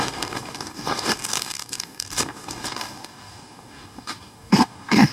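Plastic carrier bag rustling and crinkling as it is handled and set down on a wooden table. Near the end come two short, louder thuds about half a second apart.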